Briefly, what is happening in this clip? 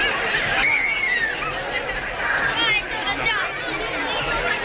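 Dense crowd chatter: many people talking at once as they press along a street.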